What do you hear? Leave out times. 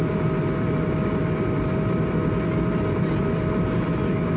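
Cabin noise of an Airbus A220-300 in the climb after takeoff: the steady roar of its Pratt & Whitney PW1500G geared turbofan engines and the airflow, with a steady high tone running over it.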